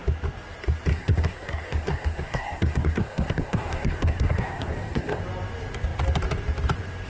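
Computer keyboard typing: quick, irregular keystrokes, entering a username and password into form fields.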